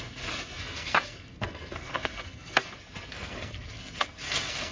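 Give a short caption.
Clear plastic bag crinkling and rustling as used cardboard food boxes and paper wrappers are stuffed into it, with many irregular sharp crackles.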